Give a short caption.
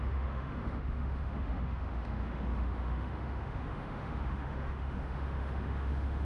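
Steady road traffic noise with a low rumble of wind on the microphone.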